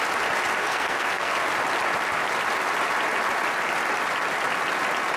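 Large concert-hall audience applauding steadily: a dense wash of many hands clapping.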